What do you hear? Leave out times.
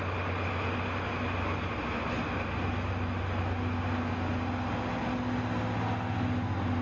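Passenger train of green-and-yellow coaches rolling slowly past a station platform, with a steady low hum and the noise of its running.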